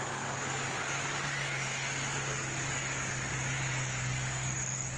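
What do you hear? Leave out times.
Old Nissan diesel trucks and motorcycles climbing a hill road.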